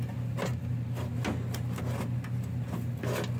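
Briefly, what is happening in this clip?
Irregular metallic clicks and knocks of hands handling a steel desktop computer case and its power supply unit, with a brief scraping slide in between, over a steady low hum.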